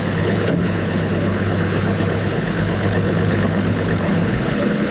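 Motorboat engine running steadily under a rush of wind and water, with one short click under a second in.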